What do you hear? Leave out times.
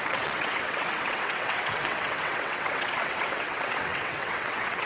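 Audience applauding steadily as the performers come on stage.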